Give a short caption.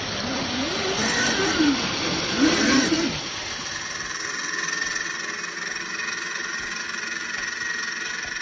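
Electric drivetrain of an RC crawler truck, a brushed 550-size motor and its gears, whining.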